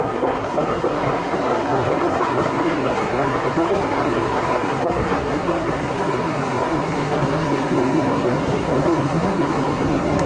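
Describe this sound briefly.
Empty front-loading washing machine running a tub-clean cycle: the drum turns and water sloshes inside as a cleaner tablet dissolves, with a steady mechanical wash noise and a few small knocks.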